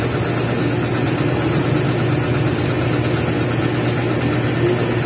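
Steady low background hum of a running motor, unchanging throughout.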